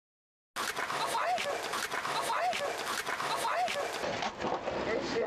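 Dead silence for about a second, then skateboard sounds start suddenly. Wheels roll on concrete, with a busy run of clacks, knocks and scrapes as boards and trucks hit and grind a concrete ledge.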